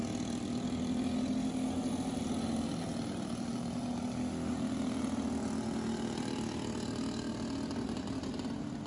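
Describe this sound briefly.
Racing kart engines running at speed.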